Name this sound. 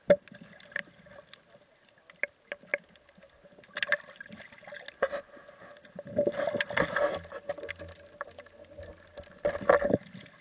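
water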